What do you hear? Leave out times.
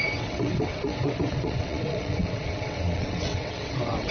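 Hydraulic power pack running to work a bank of hydraulic jacks.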